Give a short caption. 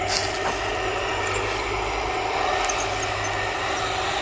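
1/16 scale Torro RC Sturmtiger model tank driving, with a steady whine. A few short hissing bursts break in.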